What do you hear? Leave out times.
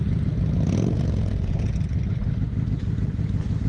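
Large touring motorcycle engine running at low speed and idling, with a throaty, pulsing note.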